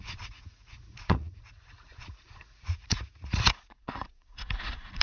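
Action camera knocking and rubbing against clothing: irregular thumps, knocks and rustling, with the sharpest knocks about a second in and around three seconds in.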